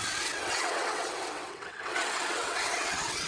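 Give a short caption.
Hobao Hyper 7 brushless RC buggy (Castle Mamba Max on 4S LiPo) driven hard on a dirt track: a motor whine rising and falling with the throttle, over the hiss of tyres throwing dirt and gravel. The sound swells and drops back several times as it makes repeated passes.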